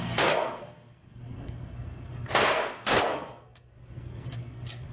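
Three gunshots in an indoor shooting range, each with a short echo off the range walls: one about half a second in, then two close together between two and a half and three seconds in. A steady low hum runs underneath.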